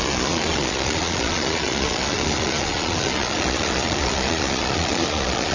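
Steady rush of water pouring over rock cascades and a waterfall into a stream pool, an even roar with no breaks.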